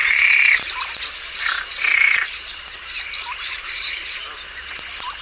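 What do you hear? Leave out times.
A wetland chorus of frogs croaking continuously.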